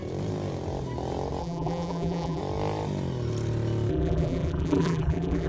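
Pit bike engine revving up and down as it is ridden, the pitch rising and falling several times and the sound growing louder toward the end.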